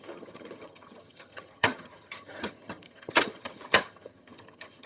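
Plastic front bezel of a desktop PC tower being pressed onto the metal chassis: several sharp plastic clicks and knocks as its clips seat, the loudest about two seconds in and just before four seconds.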